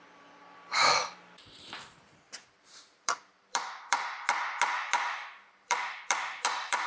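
Chipping hammer tapping on a fresh, contaminated weld on an Allison transmission's aluminum case: two runs of sharp metallic taps, about three a second, with a short pause between them. A short breathy exhale comes about half a second in.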